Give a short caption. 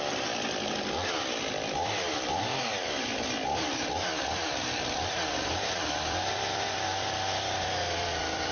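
Husqvarna 51 chainsaw's 50cc two-stroke engine running.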